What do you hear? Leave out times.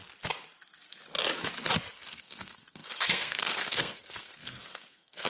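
Irregular rustling and crinkling noises in a series of short bursts.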